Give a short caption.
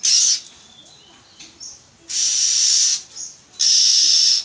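Oriental magpie-robin giving three harsh, hissing rasps.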